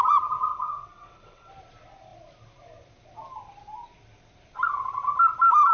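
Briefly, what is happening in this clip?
Zebra dove (perkutut) cooing.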